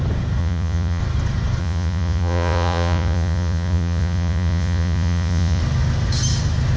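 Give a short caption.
An approaching Union Pacific freight train.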